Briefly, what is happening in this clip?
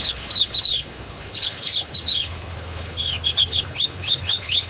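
Javan grey-throated white-eye (opior jawa) singing.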